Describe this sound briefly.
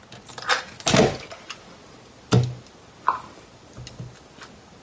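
Chopsticks clicking and scraping against an open tin can as chunks of canned mackerel are lifted out into a plastic colander: scattered sharp clicks and knocks, a few of them louder.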